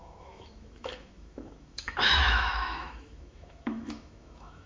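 A person drinking water from a glass, with small clicks, then a loud breathy exhale about two seconds in that lasts about a second.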